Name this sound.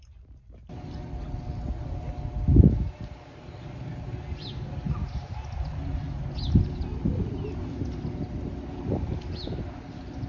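street ambience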